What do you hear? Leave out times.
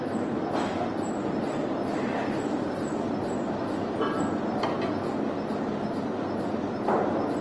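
Laboratory water bath running at 42 °C during a heat shock, a loud, steady mechanical noise, with a few sharp knocks as tubes are handled in it.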